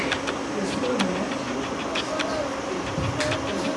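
Low, indistinct voices in the room, with scattered short clicks and knocks.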